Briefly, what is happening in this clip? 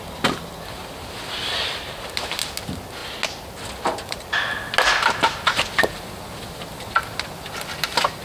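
Hatchet strikes splitting a small log of firewood.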